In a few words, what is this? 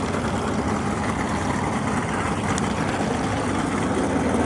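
car engines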